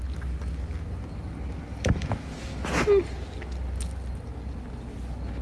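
A person biting into and chewing a fried chicken burger, with mouth and handling noises: a sharp click about two seconds in and a louder noisy burst about a second later, over a steady low rumble.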